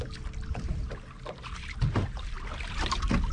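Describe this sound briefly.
Wind on the microphone and choppy water lapping and slapping against a bass boat's hull, with irregular knocks and splashes.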